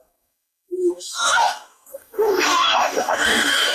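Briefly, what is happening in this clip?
A woman screaming and wailing in labour pains, in a series of long cries, some with a shaking pitch, broken by short pauses.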